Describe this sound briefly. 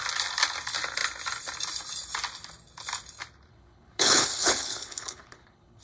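Pumice granules poured into a plastic pot as a drainage layer, in several pours with short pauses between them.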